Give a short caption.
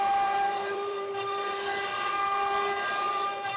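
Two spindles of a twin-head CNC wood router cutting a wooden board: a loud, steady whine with many overtones over a hiss of cutting.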